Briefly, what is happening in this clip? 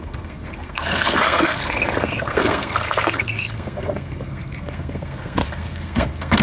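A hooked rainbow trout splashing at the water's surface and being handled aboard a small aluminium fishing boat, over a low steady hum.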